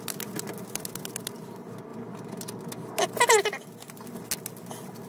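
Irregular small metallic clicks and ticks from a 5/16 nut driver turning the screw of a worm-drive hose clamp on a water pump hose. A little past halfway, a short squeaky sound falling in pitch cuts in over the clicks.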